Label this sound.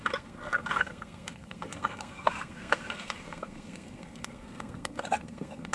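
clicks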